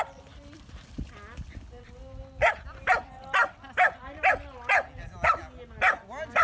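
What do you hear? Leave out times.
A herding dog barking repeatedly at sheep in short, sharp barks.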